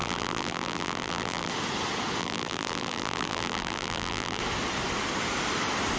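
Ocean surf washing and breaking along the beach, a steady rush of noise, with a low rumble of wind on the microphone.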